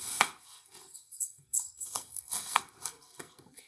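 Kitchen knife slicing through a half onion onto a cutting board: a series of short, sharp cuts, each one ending in a knock of the blade on the board.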